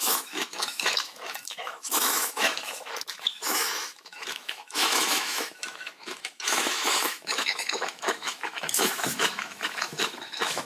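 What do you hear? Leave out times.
Close-miked eating.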